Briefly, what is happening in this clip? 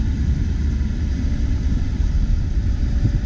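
Diesel train engine running with a steady low rumble.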